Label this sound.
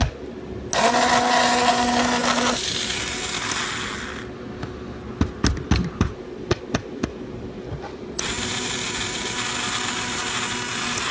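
electric motor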